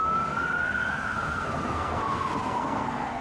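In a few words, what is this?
fire truck siren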